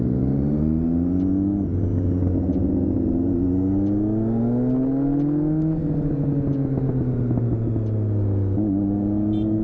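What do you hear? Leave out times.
Triumph Street Triple 675 inline-three motorcycle engine accelerating through the gears while riding.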